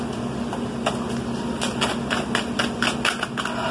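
A tarot deck being shuffled by hand: a run of quick, irregular card clicks, busiest through the middle.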